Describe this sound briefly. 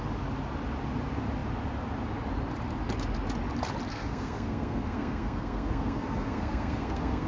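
Steady outdoor background rumble with hiss.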